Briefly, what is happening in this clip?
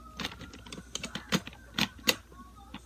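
Plastic Lego bricks clicking and knocking as a hand presses and fiddles with pieces of a Lego model locomotive.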